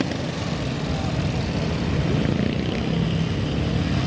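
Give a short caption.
Several small vintage motorcycles running at low speed, their engine notes overlapping into one steady drone.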